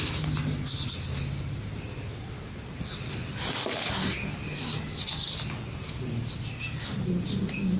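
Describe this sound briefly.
Pencil scratching on drawing paper in quick, irregular sketching and shading strokes, with a few sharper ticks.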